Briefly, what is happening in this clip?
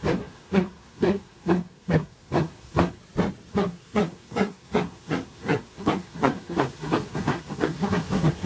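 Two GWR steam locomotives, 9351 and 7828, double-heading a train: a steady hiss.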